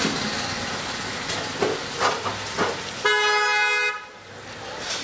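Street background noise with a single steady vehicle horn honk lasting under a second, a little after three seconds in.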